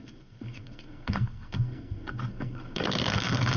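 A deck of tarot cards being shuffled by hand: a few soft taps and card handling, then about three seconds in a loud, rapid riffle shuffle, a dense flutter of cards falling together.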